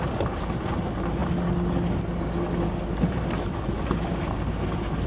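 Off-road vehicle rolling slowly over a gravel clearing: a steady low engine and drivetrain hum with scattered small ticks of tyres on stones, and one sharp click about five seconds in.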